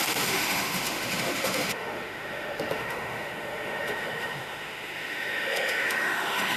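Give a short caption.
N-scale model trains running on the track.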